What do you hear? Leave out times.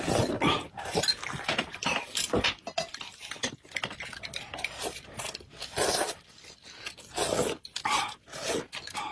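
Close-miked eating: chewing and slurping of noodles, egg and spoonfuls of thick corn soup, heard as irregular short wet smacks and clicks.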